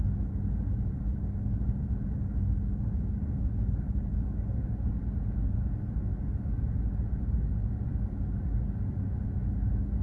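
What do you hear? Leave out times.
Steady low rumble and constant hum of a container ship under way at sea.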